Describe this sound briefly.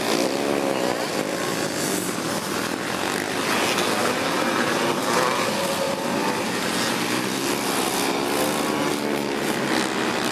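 Engines of several racing three-wheelers (ATCs) on a dirt track, revving up and dropping back again and again, their pitch rising and falling as the trikes accelerate and back off.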